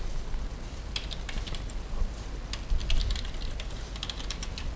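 Typing on a computer keyboard: short runs of quick keystrokes with pauses between the runs.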